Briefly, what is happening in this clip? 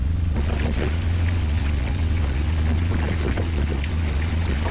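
Water splashing and sloshing in a tin washtub as clothes are washed by hand, in many small irregular splashes over a steady low hum.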